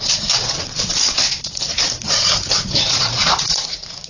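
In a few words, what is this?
plastic packaging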